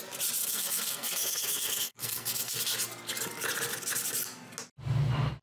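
Hand-sanding carved wood, rapid back-and-forth scratchy strokes of sandpaper over the wooden surface in two runs broken by a brief cut. Near the end there is a short low hum.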